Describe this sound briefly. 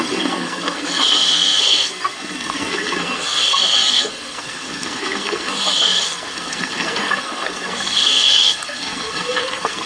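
Scuba regulator breathing heard underwater.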